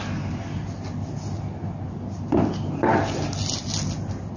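Handling noise from a chrome-cased wrist laser device and its fabric hook-and-loop strap: two sharp clicks a little under two and a half seconds in, then a short rustle of the strap, and another click near the end.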